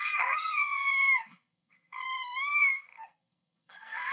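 Baby making high-pitched, drawn-out squealing coos with a wavering pitch. One held squeal ends with a drop about one and a half seconds in, a second follows about two seconds in, and a third begins near the end.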